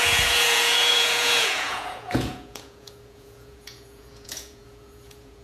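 Revlon 2-in-1 hot-air brush dryer running with a steady whine over its rushing air, then switched off and winding down about one and a half seconds in. A single knock follows, then a few light clicks.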